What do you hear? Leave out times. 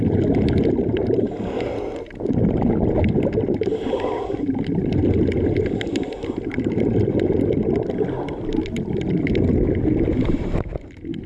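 Underwater water and bubble noise.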